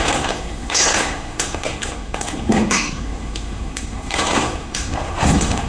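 A hand working wet spice paste into a raw whole chicken in a stainless steel bowl: irregular short squelches and clicks, with taps against the metal bowl.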